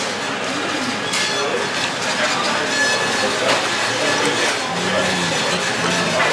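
Metal fork clinking and scraping against a ceramic plate, a few sharp clinks, over steady restaurant background chatter.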